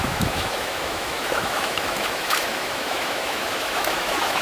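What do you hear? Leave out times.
Pool water splashing and lapping softly around a swimmer, with a few brief sharp clicks.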